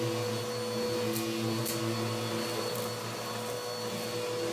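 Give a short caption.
Bissell upright bagless vacuum cleaner running steadily with a constant motor whine as it is pushed back and forth over a dirty carpet.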